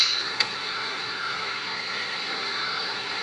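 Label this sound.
camshaft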